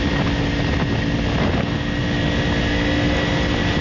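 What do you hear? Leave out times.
2014 Yamaha R1's crossplane inline-four engine running at riding speed under steady wind rush on the microphone.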